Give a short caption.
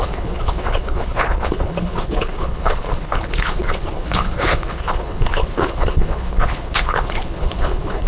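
Close-up chewing of a thick seaweed-wrapped gimbap roll, with many small crackly clicks throughout.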